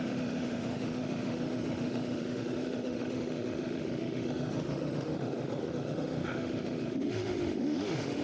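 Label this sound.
dirt bike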